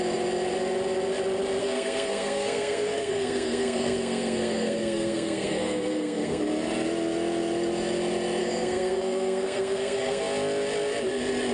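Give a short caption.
Late model stock car's V8 racing engine at speed, heard from inside the cockpit.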